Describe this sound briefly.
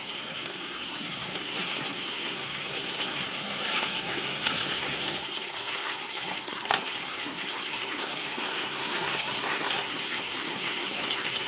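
Tap water pouring steadily into a full basin, with a few sharp clicks now and then as mussel shells are handled.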